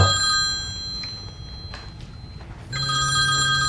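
Smartphone ringtone for an incoming call: one ring fades out about half a second in, and the next starts about three seconds in, each a steady, bell-like chord of several high tones.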